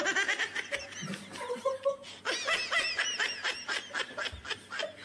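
Several people laughing hard, with rapid high-pitched giggling.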